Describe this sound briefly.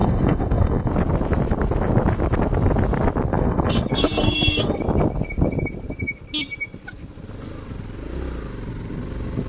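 Motorcycle riding over a rough dirt road, its engine mixed with wind noise on the microphone.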